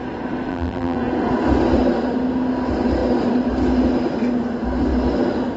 Sound effects > Vehicles
Tram passing by at moderate speed (30 kph zone) on a track embedded in asphalt. Recorded in Tampere, Finland, in December 2025 in a wet weather with mild wind. May contain slight background noises from wind, my clothes and surrounding city. Recorded using a Samsung Galaxy A52s 5G. Recorded for a university course project.